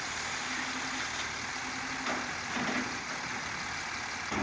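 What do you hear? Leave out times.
Caterpillar 906H compact wheel loader's diesel engine running steadily.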